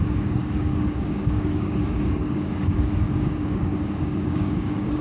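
Steady low room hum with one constant tone, with a couple of soft knocks as a book is handled on a desk.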